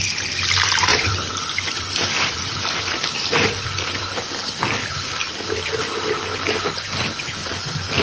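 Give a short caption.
Bathroom sink faucet running into the basin while gloved hands rinse and scrub out wet powder paste.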